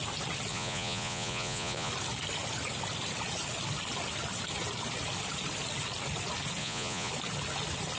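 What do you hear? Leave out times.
Flowing river water trickling steadily and evenly.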